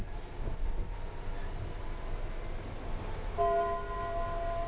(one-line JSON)
{"title": "Berlin: U1 Hallesches Tor - Subway Ride", "date": "2001-05-20 13:33:00", "latitude": "52.50", "longitude": "13.39", "altitude": "32", "timezone": "WET"}